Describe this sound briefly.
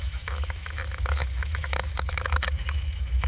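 Windsurf board planing fast over choppy water with its sail rig: a steady low rumble of wind buffeting the microphone, with frequent irregular slaps and splashes of water and spray against the board and rig.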